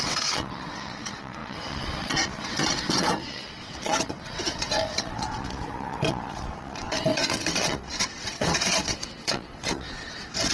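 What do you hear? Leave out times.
Concrete roof tiles knocking and scraping against each other as they are lifted and slid into place.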